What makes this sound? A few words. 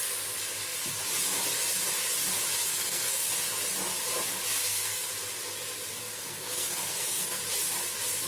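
cooking pot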